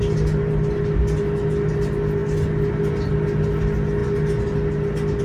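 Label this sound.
microwave oven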